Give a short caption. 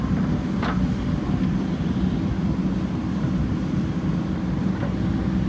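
JCB 3DX backhoe loader's diesel engine running steadily under load while the backhoe arm swings and lifts its bucket.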